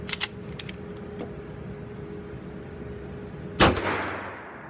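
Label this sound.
pistol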